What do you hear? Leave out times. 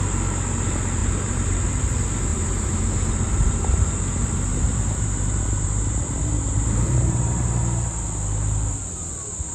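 Tatra 8x8 expedition truck's diesel engine running as the truck crawls slowly over uneven rock.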